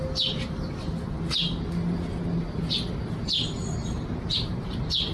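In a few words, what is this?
bird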